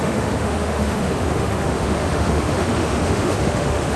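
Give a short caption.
Creek water rushing over rocks in a shallow riffle, a steady rushing noise.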